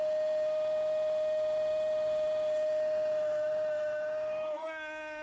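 A Brazilian TV football commentator's drawn-out goal cry, "Gol!", held on one long steady note, shifting to a new note near the end as the breath runs out.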